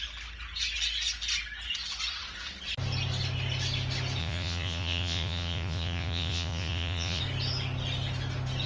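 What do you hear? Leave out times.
Exhibition budgerigars chattering and warbling, a dense run of chirps and squawks.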